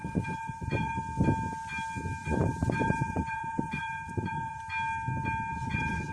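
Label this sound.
crossing bell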